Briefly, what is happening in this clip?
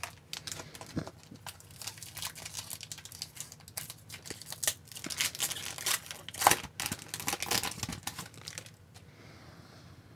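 Plastic wrapper of a hockey card pack being torn open and crinkled.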